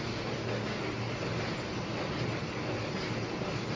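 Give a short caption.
Corrugated-box production machinery running steadily, with the conveyor line carrying die-cut box blanks: a constant mechanical noise over a low hum, with no distinct knocks or changes.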